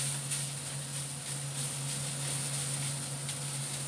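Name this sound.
frying food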